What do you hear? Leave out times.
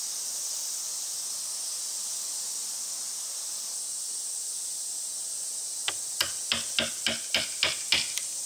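Mallet blows driving a wood chisel into a thick slab of natural wood to cut a mortise: a quick run of about eight light taps, a pair of strikes.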